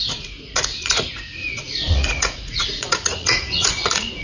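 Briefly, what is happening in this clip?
Irregular small metallic clicks and taps of washers, bolts and a tool as a Yamaha 25 HP outboard's carburetor is bolted back in place, with birds chirping in the background.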